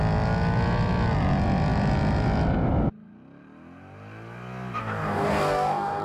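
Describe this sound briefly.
Ford Mustang's V8 accelerating hard.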